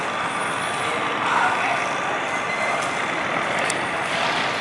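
Steady drone of river barge engines running, with no sudden sounds.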